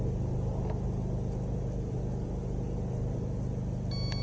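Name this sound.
motor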